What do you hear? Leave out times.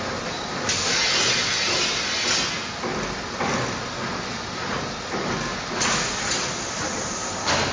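A Fabio Perini toilet-roll converting line running: steady machine noise with irregular clatter and knocks, and several short bursts of hiss.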